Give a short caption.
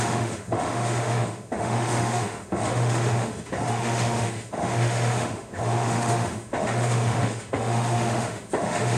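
Maytag top-load washer agitating a load of dish towels in its deep-water wash cycle.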